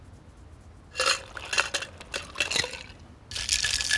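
A metal cocktail shaker being shaken hard: a loud, dense rattle that starts near the end. Before it, from about a second in, come a few scattered clinks and scrapes.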